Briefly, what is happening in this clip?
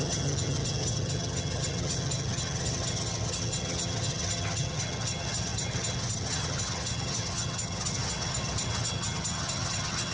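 Freight cars rolling past a grade crossing.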